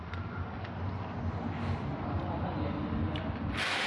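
A person eating a spoonful of food, with faint mouth sounds and a few small ticks over a steady background hum. A short, loud rush of noise comes near the end.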